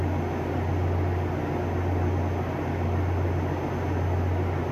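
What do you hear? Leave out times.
Loud, steady drone of a ship's engine-room machinery, the running diesel engines.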